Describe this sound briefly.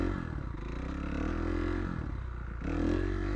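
Kawasaki KX250F motocross bike's single-cylinder four-stroke engine heard from on board, revving up and dropping back again and again as the rider opens and rolls off the throttle.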